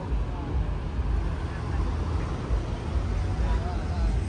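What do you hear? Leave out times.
Steady rumble of road traffic with people chatting around.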